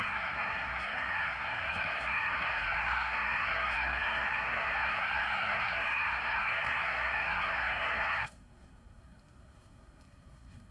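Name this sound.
television static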